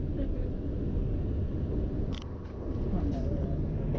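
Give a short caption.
Engine and road rumble heard from inside a moving vehicle, steady throughout.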